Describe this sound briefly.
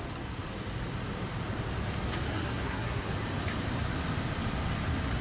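Street traffic noise: road vehicles passing continuously, the rumble swelling and easing.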